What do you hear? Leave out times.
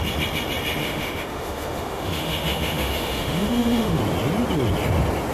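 A man making a high-pitched, fast-pulsing buzz with his voice and breath in three bursts with short pauses between, a breathing exercise meant to set the body vibrating. A steady rushing background noise runs underneath.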